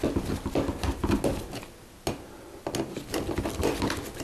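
Hand screwdriver turning a screw into the metal cover plate of a dishwasher's electrical junction box, with irregular clicks and scrapes of the tool and plate, the loudest click near the end.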